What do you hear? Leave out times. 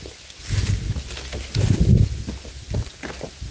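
Footsteps and handling noise of a phone being carried along a muddy bank: scattered soft rustles and clicks.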